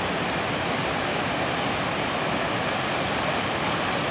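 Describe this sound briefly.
River rapids rushing and cascading over and between boulders: a loud, steady rush of white water that holds an even level throughout.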